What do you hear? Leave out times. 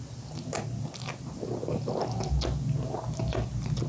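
Close-miked mouth sounds of a man eating noodles in soup.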